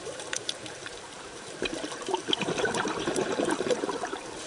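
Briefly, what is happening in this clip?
Scuba diver breathing through a regulator underwater.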